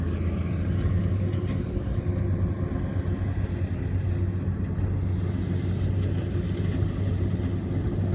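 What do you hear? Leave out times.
Diesel engine of a crawler rice combine harvester running steadily while it cuts, a continuous low hum.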